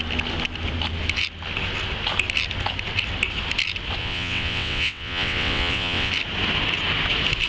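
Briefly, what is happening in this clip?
Steady rushing noise of wind and handling on a handheld camera's microphone while walking, dipping briefly a few times.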